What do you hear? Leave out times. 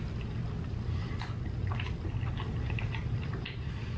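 Eating cheese fries close to the microphone: wet chewing with scattered small clicks and smacks, over a steady low hum.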